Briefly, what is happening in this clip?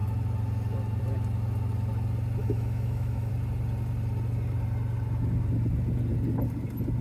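Engine of a small vehicle running steadily, heard from on board as a continuous low hum.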